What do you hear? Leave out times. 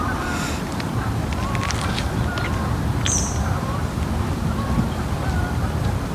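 Geese honking faintly, a scatter of short calls, with a small bird giving three short high chirps and a low rumble underneath.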